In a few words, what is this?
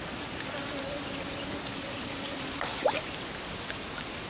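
fish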